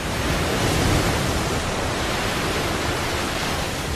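Rough sea surf: waves breaking and churning in a steady rushing wash, slightly louder about a second in.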